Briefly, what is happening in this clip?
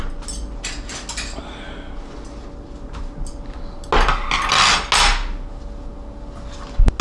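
Tableware clinking and knocking as dishes and cutlery are handled on a table.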